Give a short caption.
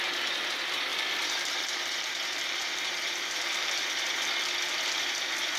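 American sash sticker, an old flat-belt-driven woodworking machine, running with its cutter knives removed, its boring spindle turning and its feed engaged: a steady mechanical running sound of gears and belts, with a steady hum under it.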